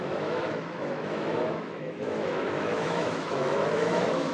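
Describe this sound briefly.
Car engine revving hard, its pitch wavering up and down as the car spins doughnuts on dirt.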